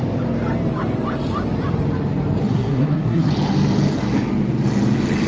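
Race-car engines running under way as a steady drone, getting a little louder toward the end, with rushing hiss added from about three seconds in.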